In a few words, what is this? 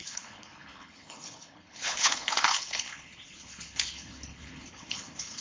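leaf rustling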